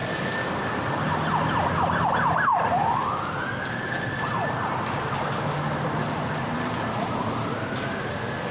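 Emergency vehicle sirens wailing, with a burst of fast yelping sweeps about two seconds in, the loudest part, then climbing back into long rising wails. A steady rushing noise runs underneath.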